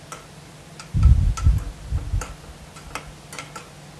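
Cashew pieces frying in ghee in a stainless steel pan, stirred with a metal slotted spoon: faint scattered ticks, with a few soft low knocks about a second and two seconds in.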